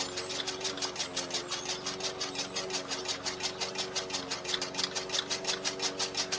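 Small electric motor of a homemade miniature chaff cutter running steadily, turning its flywheel and cutter through a rubber-band belt: an even hum with fast, regular ticking, about seven ticks a second.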